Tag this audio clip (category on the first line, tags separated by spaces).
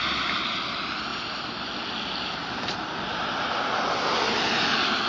Soundscapes > Urban
car engine